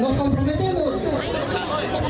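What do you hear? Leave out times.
Speech: a man talking loudly into a handheld microphone, with other voices chattering around him.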